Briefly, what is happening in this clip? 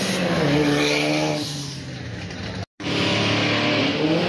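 Car engines revving and accelerating hard, their exhaust pitch climbing and dropping, in several short stretches that cut off abruptly one after another.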